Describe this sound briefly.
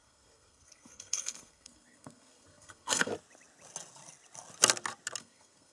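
A few short knocks and clicks from fishing tackle being handled in a boat.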